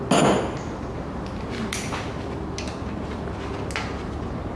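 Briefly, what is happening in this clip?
Metal hand tools clanking on metal.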